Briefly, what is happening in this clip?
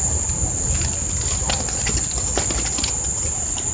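Steady high-pitched insect trilling, like crickets, with scattered light crackles and rustles of green coconut palm leaves being threaded through a woven basket by hand.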